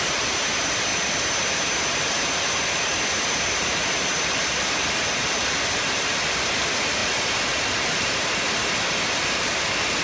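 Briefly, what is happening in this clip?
Loud steady rushing, hissing noise from the overhauled ACE 600-1 running on its test bench as the test pressure builds toward about 40 psi.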